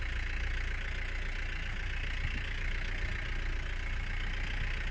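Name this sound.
vehicle engine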